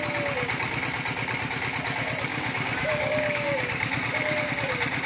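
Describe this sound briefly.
Common emerald dove cooing.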